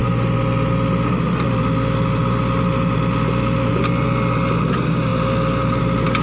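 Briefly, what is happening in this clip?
Sany SY55C mini excavator's diesel engine running steadily under working load while it digs, with a constant high whine above the engine note and a few faint clicks.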